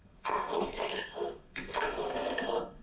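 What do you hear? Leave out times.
Raw chicken tenders being laid one by one into the soup-and-gravy liquid in a slow cooker.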